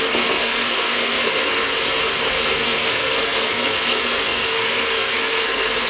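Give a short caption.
NutriBullet blender motor running steadily at full speed, blending a thick green smoothie mix. It starts abruptly and keeps an even, loud whir with a steady hum throughout.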